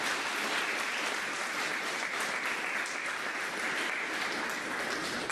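Audience applauding: a dense round of clapping that starts suddenly and dies away near the end.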